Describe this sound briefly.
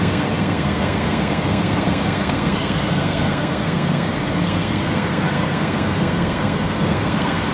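A steady, even low rumble of background noise, with no distinct events standing out.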